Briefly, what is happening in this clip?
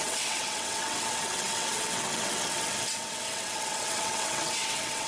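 Bench drill press running and drilling small knurled brass hinge barrels held in a jig, over continuous machine-shop noise. A thin high tone comes and goes as the bit cuts, with sharp clicks as parts are set in and taken out.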